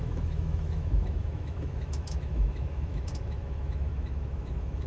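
Semi-truck's diesel engine running low, heard inside the cab with rain noise and a few sharp clicks. From about three seconds in, an indicator flasher ticks steadily about twice a second as the truck turns in through a gate.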